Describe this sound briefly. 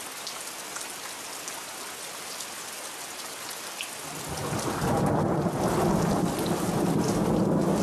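Thunder rumbling over steady rain.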